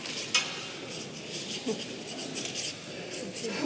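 Paintbrush worked quickly over watercolour paper: a rapid series of short, scratchy dabbing and scrubbing strokes.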